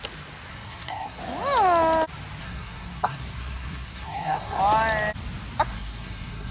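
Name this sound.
dog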